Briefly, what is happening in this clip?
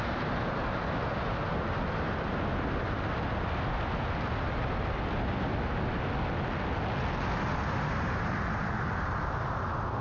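Loud rushing wind over a wingsuit flyer's camera in flight.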